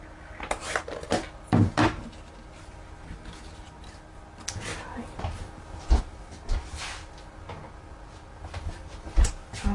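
Cardstock pieces being handled and set down on a craft mat: light paper rustles and scattered small taps, with a quick run of sharper clicks about a second to two in and a few more later.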